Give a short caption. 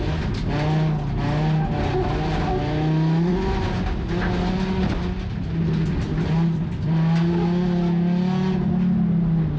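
Race car engine heard from inside the stripped cabin, rising and falling in pitch again and again as the driver accelerates, lifts and changes gear around a gravel dirt track. Frequent knocks and rattles from the car run through it.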